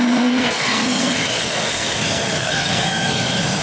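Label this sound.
table saw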